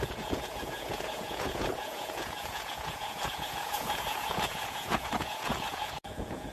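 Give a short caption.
MEMU electric multiple-unit train running along the line, heard from the open doorway of a coach: a steady rolling rumble with irregular clatter from the wheels on the rails.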